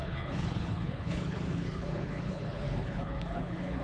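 A vehicle running nearby, a steady low rumble, with people talking over it.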